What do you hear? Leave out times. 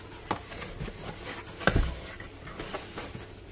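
A cardboard box being handled and opened.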